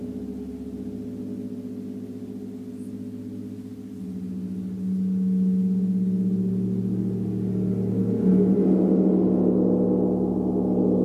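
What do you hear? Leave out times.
Large hammered gong played with a mallet: a dense, sustained wash of many ringing tones that pulse and waver.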